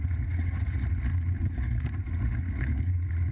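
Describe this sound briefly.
Steady low rumble of wind and vibration on a bike-mounted GoPro as a cyclocross bike rides a dirt singletrack, with tyre noise and occasional knocks over bumps.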